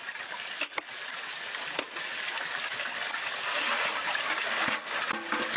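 Water running and trickling steadily, with scattered knocks as a capuchin monkey scrubs a metal bowl with a brush. Near the end comes a quick cluster of clanks, the metal bowl ringing briefly.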